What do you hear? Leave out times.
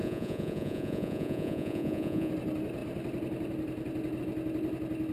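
Wood-Mizer LT15 portable bandsaw mill's engine running steadily.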